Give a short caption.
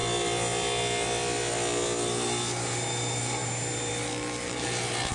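Table saw running and cutting eastern red cedar boards: a steady motor hum under the noise of the blade through the wood.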